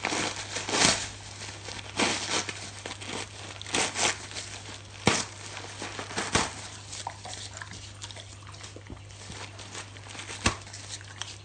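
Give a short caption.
A dog tearing and crumpling tissue paper with its teeth and paws: irregular crinkling rips and rustles, with a few quieter stretches between bouts.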